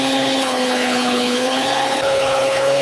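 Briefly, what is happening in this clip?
JET jointer-planer running with no wood being fed.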